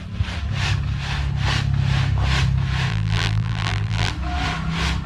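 Sand being sifted through a homemade wire-mesh screen sieve, rasping in an even rhythm of about three strokes a second. The sand is slightly damp.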